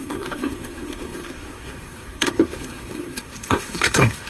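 Screws being undone from the bottom cover of an Icom IC-7610 transceiver with a screwdriver. There is quiet low scraping for the first couple of seconds, then a handful of sharp clicks and knocks from tool handling in the last two seconds.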